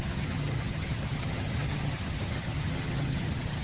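Steady rain falling during a thunderstorm, an even hiss with a low rumble underneath.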